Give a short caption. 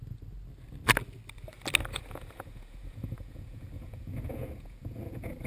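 Muffled water sound picked up by a GoPro HD Hero2 in its waterproof housing below the surface: a low rumble of water moving against the case, with scattered knocks.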